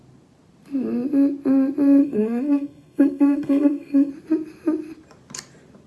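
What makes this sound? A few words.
humming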